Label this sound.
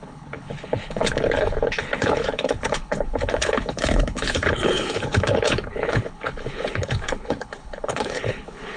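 brake controller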